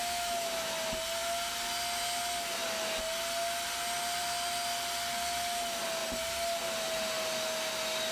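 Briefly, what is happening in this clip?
A Wap GTW12 wet-dry vacuum cleaner runs as an upholstery extractor, its motor giving a steady whine with a rush of suction that dips briefly in pitch several times.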